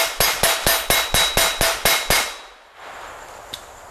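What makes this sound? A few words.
pistol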